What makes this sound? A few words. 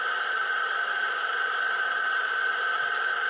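drone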